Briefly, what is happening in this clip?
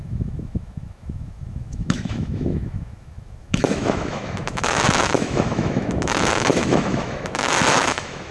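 Large-bore firework cake (Epic Fireworks Diablo, 19 shots) firing.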